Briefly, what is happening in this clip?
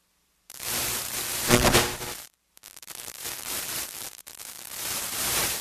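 Chalk scratching on a blackboard as words are written, in runs of strokes broken by short pauses.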